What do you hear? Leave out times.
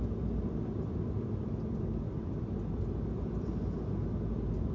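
Steady cabin noise inside an Embraer E170 jet in flight, heard from a seat over the wing: the even drone of its wing-mounted GE CF34 turbofans mixed with rushing airflow, with a faint low hum that comes and goes.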